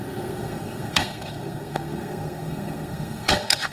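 Sledgehammer blows smashing a plastic CD and its case on the grass: a sharp crack about a second in, then another crack followed closely by a smaller one near the end.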